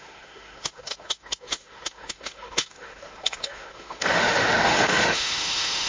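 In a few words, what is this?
drill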